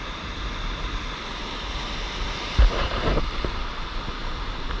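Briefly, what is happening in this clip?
Shallow broken surf washing in as foamy whitewater, a steady rushing hiss of water.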